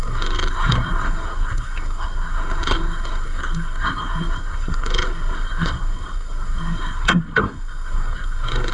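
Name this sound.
boat engine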